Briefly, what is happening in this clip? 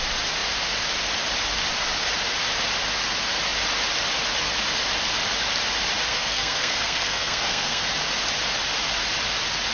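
Hailstorm: hail and rain falling in a steady, even hiss.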